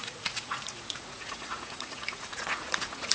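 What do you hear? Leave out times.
Miniature Pinscher gnawing and chewing a piece of raw chicken, a steady run of irregular crunching clicks and smacks.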